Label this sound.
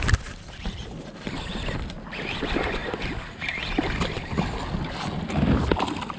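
fish splashing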